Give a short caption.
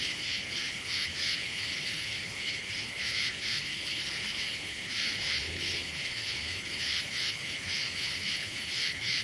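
Crickets chirping.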